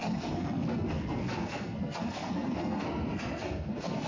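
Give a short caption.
Passenger train coaches passing close by.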